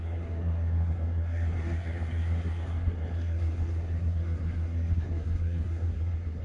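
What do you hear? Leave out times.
City street traffic: a steady low rumble of road vehicles.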